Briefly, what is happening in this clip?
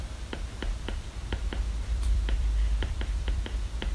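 Stylus tip ticking on an iPad's glass screen during handwriting.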